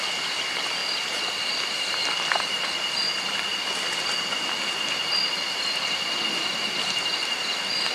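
Night insects: a continuous high-pitched drone with a fainter, higher pulsing chirp above it, over a steady hiss of outdoor background noise, and one faint click about two and a half seconds in.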